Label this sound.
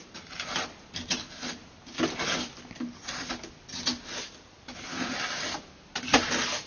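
trowel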